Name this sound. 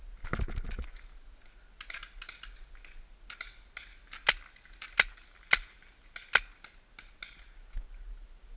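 paintball marker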